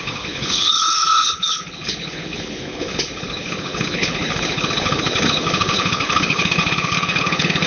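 Miniature live-steam locomotive: a short whistle blast about half a second in, then a steady hiss of steam as the engine moves off.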